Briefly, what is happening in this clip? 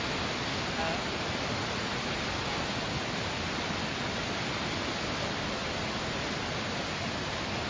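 Cumberland Falls, a wide river waterfall, pouring over its ledge: a steady, even rush of falling water that does not change.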